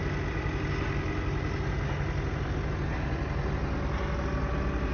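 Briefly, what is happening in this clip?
Tractor diesel engine running steadily at an even, unchanging speed, a constant low hum.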